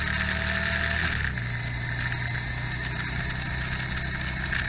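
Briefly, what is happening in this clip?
Motorcycle engine running under way on a winding mountain road, with wind rush on the microphone, its pitch rising and stepping with throttle and gear changes.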